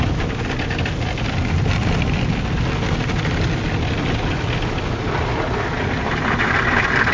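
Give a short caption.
Automatic car wash heard from inside the car: a steady low rumble of the wash machinery with water and soap spraying and splattering on the glass.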